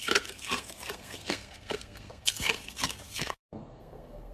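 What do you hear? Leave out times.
Hard clear ice being bitten and chewed.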